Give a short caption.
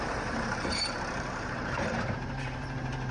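Automated side-loader garbage truck working at the curb: the diesel engine runs steadily while the hydraulic arm grips and lifts a wheeled trash bin, with repeated clanks and knocks of metal and plastic.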